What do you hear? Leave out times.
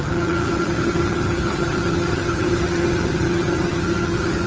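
Steady drone of machinery running on an airport apron, with a steady humming tone, growing slightly louder.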